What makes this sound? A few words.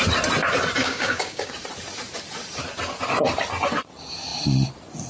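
dog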